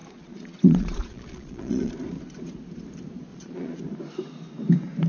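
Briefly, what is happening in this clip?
Small fishing boat on a lake: an uneven low rumble with irregular thumps, the sound of the hull moving on the water.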